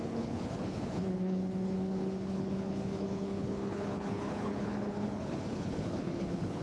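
Chrysler Crossfire's 3.2-litre V6 droning at highway cruise, heard from inside the cabin over steady road and wind noise. Its note steps down in pitch about half a second in and then holds steady.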